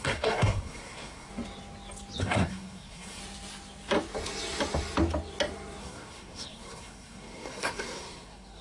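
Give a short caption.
A few light clicks and knocks.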